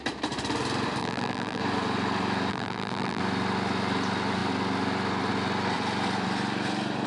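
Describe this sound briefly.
Small single-cylinder engine of a walk-behind rotary lawn mower being started.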